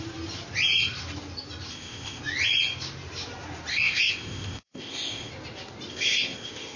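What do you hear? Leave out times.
Zebra finches chirping at a nest of young nestlings.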